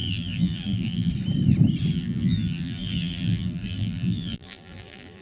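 Birds calling rapidly in clear, arched notes, several a second and overlapping, over a low wind rumble outdoors. Both stop abruptly about two-thirds of the way through, leaving a quieter background with a few faint clicks.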